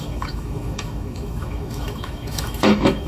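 A single sharp knock or bang about two and a half seconds in, followed by a smaller second one just after, over faint scattered clicks of food and paper being handled.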